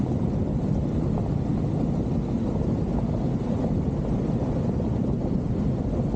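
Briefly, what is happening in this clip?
Steady rumble of a car driving on a loose gravel road, with tyre noise and wind buffeting on a camera mounted outside on the car.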